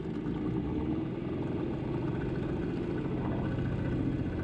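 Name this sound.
outboard motor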